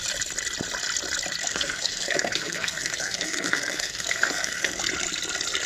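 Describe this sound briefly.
Water running steadily from a hose onto a cast-iron drain grate and splashing down into the gully.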